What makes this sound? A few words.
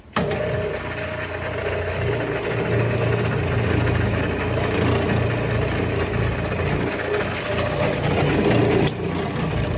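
lathe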